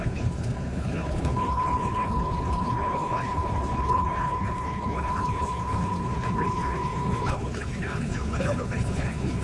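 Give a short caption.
Inside the cab of a 2007 Dodge Ram 3500 pickup under way: steady engine and road drone.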